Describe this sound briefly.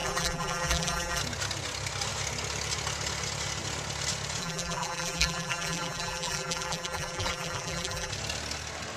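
1937 Cletrac crawler tractor's engine running with a fast knocking beat as it drives over snow.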